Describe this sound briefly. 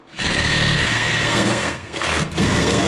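A few light knocks of wooden fence panels being handled.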